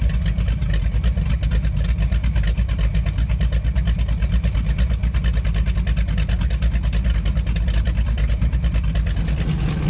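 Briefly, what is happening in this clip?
High-performance powerboat engines at the dock: quad outboard motors idling.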